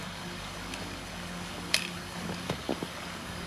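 Small brook flowing with a steady rush. A few light clicks and crunches from a hiker's footsteps and trekking poles in fresh snow come in the second half.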